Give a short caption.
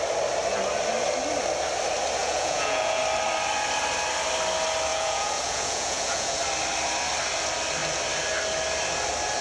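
O gauge model freight train of refrigerator cars rolling past on three-rail track.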